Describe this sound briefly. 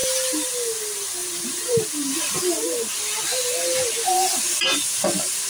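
Noodles and shredded cabbage sizzling in a hot wok with a steady hiss. A few sharp utensil knocks come through.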